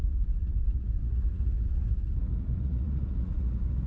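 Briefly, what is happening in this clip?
Airbus A380 cabin noise during takeoff and initial climb: a loud, steady low rumble of the jet engines and rushing air, heard from inside the upper-deck cabin.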